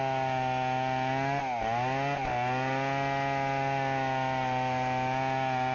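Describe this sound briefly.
Stihl 070 two-stroke chainsaw ripping a log lengthwise at full throttle.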